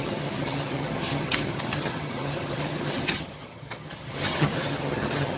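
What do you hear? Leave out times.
Pipe being turned by hand inside a homemade PVC swivel joint.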